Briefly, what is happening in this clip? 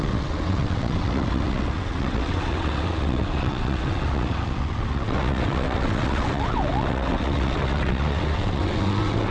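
Motorcycle engine running at riding speed, its note rising and falling with the throttle, under steady wind rush on the microphone.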